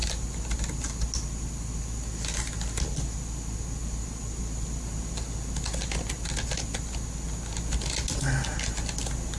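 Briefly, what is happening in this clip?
Typing on a computer keyboard: scattered short key clicks in small irregular clusters with pauses between, over a faint steady low hum.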